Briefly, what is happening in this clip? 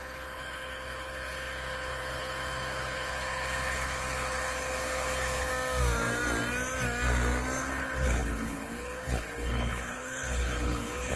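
Nitro RC helicopter (XL Power Specter V2) with an OS 105 two-stroke glow engine fitted with a dual glow plug head, running on 20% nitro and flying hard aerobatics.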